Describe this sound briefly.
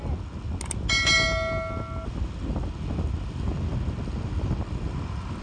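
Wind and road rumble from a moving motor scooter, steady throughout.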